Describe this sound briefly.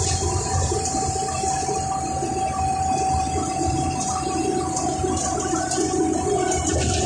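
Cabin noise inside a moving Iveco MyWay intercity bus.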